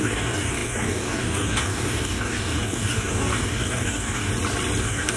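Pork chops frying in oil in a pan, giving a steady sizzle with a few faint ticks.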